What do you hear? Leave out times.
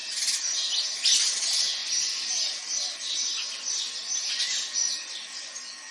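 A chorus of many small birds chirping and twittering without pause, dense overlapping short high calls.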